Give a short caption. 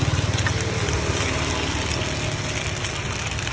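Coconut cakes sizzling in a dimpled cast-iron pan, with a metal spoon clicking and scraping against the pan cups as the cooked cakes are scooped out.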